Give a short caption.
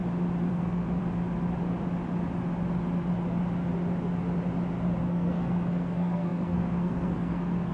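NJ Transit Multilevel cab car standing at the platform with a steady low electrical hum from its onboard equipment, one unchanging drone with fainter higher tones above it.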